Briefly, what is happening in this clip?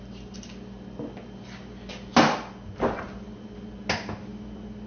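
Whirlpool side-by-side refrigerator doors being pulled open and pushed shut again and again, a dozen or more clunks and knocks of doors and handles. A steady low hum runs underneath.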